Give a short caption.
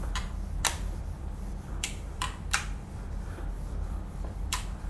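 Whiteboard being wiped clean with a duster: about six sharp clicks and knocks against the board, over a steady low electrical hum.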